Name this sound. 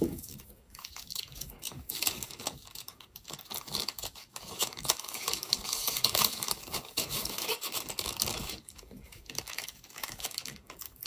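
plastic bag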